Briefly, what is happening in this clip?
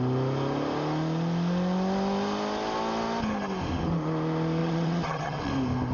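Turbocharged Nissan SR20DET four-cylinder with blast pipes pulling through the revs and dropping off several times as the throttle is lifted or a gear is changed. At each drop the TIAL blow-off valve vents with a short burst, the "choo choo".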